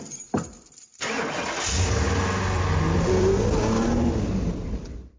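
Three sharp knocks, then a motor vehicle's engine starts and runs steadily for about four seconds before cutting off abruptly near the end.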